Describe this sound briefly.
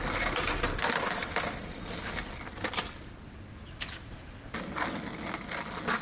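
Skateboard wheels rolling on asphalt, broken again and again by the sharp pops and clacks of the deck being kicked into flip tricks and slapping back down on the road.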